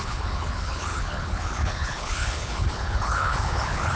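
Radio-controlled mini truggies running on a dirt track, their motors and tyres making a noisy rush as the cars pass, with a single thump about two seconds in.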